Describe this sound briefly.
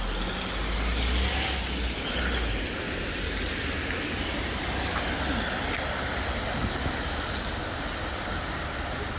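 City street ambience.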